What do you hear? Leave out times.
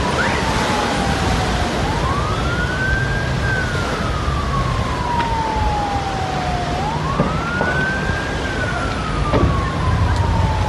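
An emergency vehicle's siren wailing.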